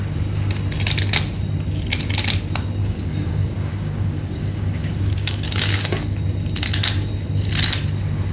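Utility-knife blade scraping a water-soaked piece of broken white chalk: about five short, separate scrapes, with a faint steady low hum underneath.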